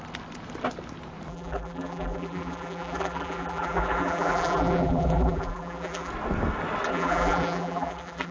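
Pickup trucks driving past on a wet, hail-strewn highway: tyre and engine noise swells and fades twice, the louder pass about four and a half seconds in and another about six and a half to seven and a half seconds in, over wind on the microphone and scattered sharp clicks.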